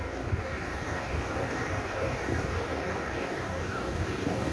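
Small open tour boat under way: its motor running steadily, with water rushing along the hull.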